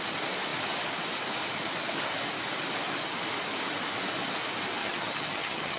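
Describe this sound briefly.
Steady rushing, water-like noise.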